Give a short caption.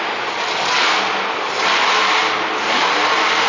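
Monster truck engine revving hard and continuously, its pitch rising and falling again and again as the truck accelerates, wheelies and turns, loud inside an indoor arena.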